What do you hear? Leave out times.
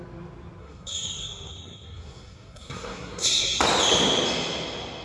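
Badminton doubles rally in a large hall.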